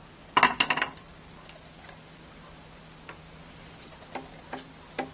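Metal clicks and rattles from a homemade crossbow's trigger mechanism, a wrench used as the string latch, being worked by hand. A quick burst of clicks comes about half a second in, then single clicks every second or so.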